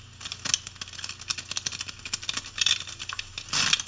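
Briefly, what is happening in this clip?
A 1/4-inch square-notch steel trowel scraping thin-set mortar, in many quick, rasping strokes.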